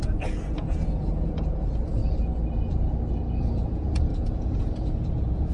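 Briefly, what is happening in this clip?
Steady low rumble of a moving bus heard from inside the cabin: engine and road noise, with a few sharp clicks scattered through it.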